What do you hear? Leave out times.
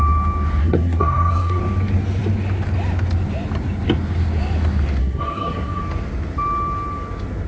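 Interior sound of a Maserati sedan being driven slowly: a low engine and road rumble that swells and eases.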